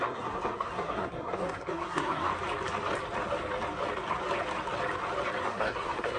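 Thick homemade soap mixture of used frying oil and caustic soda being stirred continuously with a plastic ladle in a plastic bowl, a steady swishing and scraping, as the batter is worked towards trace.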